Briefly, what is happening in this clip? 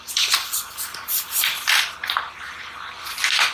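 Pencil scratching in short strokes along a plastic ruler on graph paper.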